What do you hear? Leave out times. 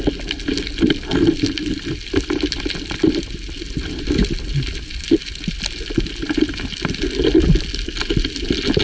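Underwater sound picked up through an action-camera housing at a rocky seabed: water sloshing and gurgling around the housing, with many scattered sharp clicks.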